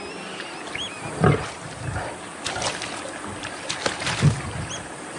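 Young male lion growling and snarling in about four short, deep bursts: a threat display at small crocodiles contesting a carcass. Faint bird chirps sound in the background.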